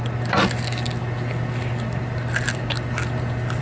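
A candy-coated chocolate Smartie bitten and crunched between the teeth: one sharp crunch about half a second in, then a few faint chewing crunches.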